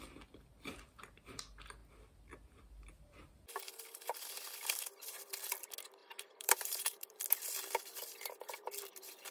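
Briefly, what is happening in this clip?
Crinkling, crackling and tearing of plastic food wrapping being unwrapped and handled.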